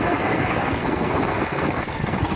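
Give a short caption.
Diesel tractor engines working hard under load while one tractor tows another out of deep mud.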